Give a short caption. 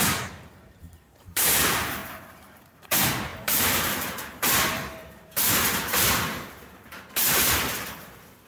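Heavy blows striking metal as market stall frames are knocked apart in a demolition.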